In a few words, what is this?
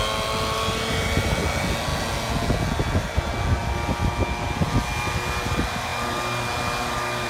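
leaf blower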